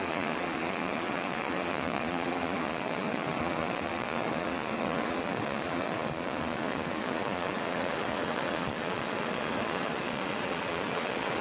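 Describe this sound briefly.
The 80-metre Ekom-Nkam waterfall pouring: a steady, even rush of falling water that does not change across the whole stretch.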